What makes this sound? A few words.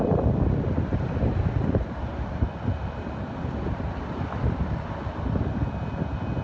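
paver engine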